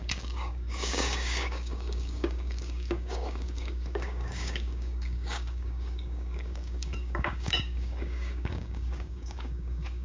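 Eating at a table: utensils clinking and knocking against dishes, with chewing, over a steady low hum.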